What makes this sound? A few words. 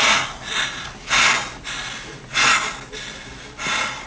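breathing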